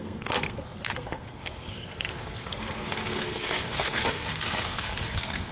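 A couple of light knocks as the Mentos are tipped in, then a fizzing, crackling spray that swells from about three seconds in as foam gushes out of a 2-liter bottle of Coca-Cola.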